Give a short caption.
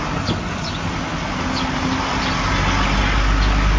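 Street traffic noise.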